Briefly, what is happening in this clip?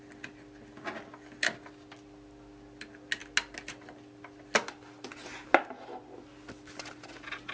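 Irregular sharp clicks and knocks of a small plug and cables being handled at a USB Android TV stick.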